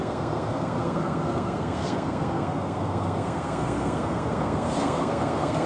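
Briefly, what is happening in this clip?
Concrete mixer trucks' diesel engines running in a steady heavy rumble.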